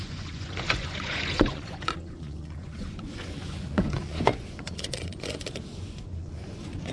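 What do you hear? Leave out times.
Steady low wind rumble on the microphone aboard a small open fishing skiff.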